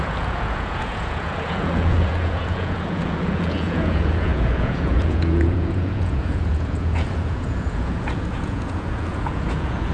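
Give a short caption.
Wind noise on the microphone of a camera riding on a moving bicycle, over city street traffic.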